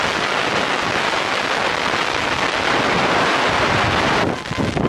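Wind buffeting the camera's microphone: a steady rushing noise that dips briefly near the end.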